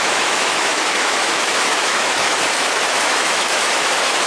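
Heavy rain falling steadily on wet paving stones, an even, unbroken hiss.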